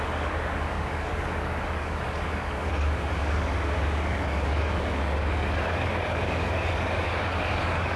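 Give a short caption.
Moka Railway's C12 66 steam tank locomotive pulling away with its train.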